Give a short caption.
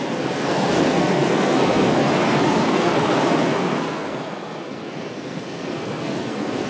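Small ocean waves breaking and washing up on a beach, the surf rising and falling with each wave.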